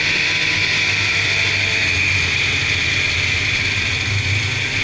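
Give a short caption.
Snowmobile engine running steadily while riding along a trail, its note rising and falling gently over a constant hiss.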